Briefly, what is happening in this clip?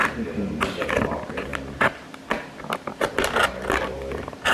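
Scissors cutting through a thin, clear plastic tray: a run of sharp, irregular snips and cracks of the plastic.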